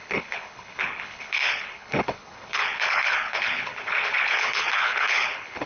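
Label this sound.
tapping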